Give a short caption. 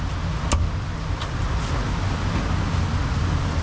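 A cleaver chopping roast pork belly on a round chopping block.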